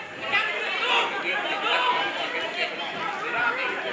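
Chatter of several voices talking over one another, from spectators watching a football match.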